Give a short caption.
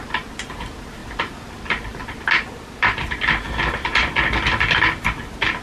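Hard plastic clicking and knocking as a caster wheel's stem is worked and pushed into the socket of an office chair's base.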